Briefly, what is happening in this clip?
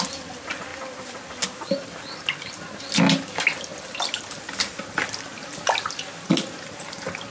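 Washed fish pieces being lifted out of a basin of water and dropped into an aluminium pot: scattered drips and splashes with soft knocks.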